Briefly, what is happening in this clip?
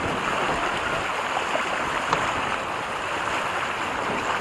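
Water rushing and splashing along a sailing catamaran's hull as it moves through light chop, mixed with wind buffeting the microphone; a steady noise with no distinct events.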